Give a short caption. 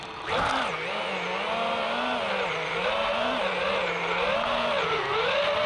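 Electric motors and propellers of an iFlight Titan DC5 five-inch FPV quadcopter, heard from its onboard camera: a buzzing whine whose pitch rises and falls with the throttle.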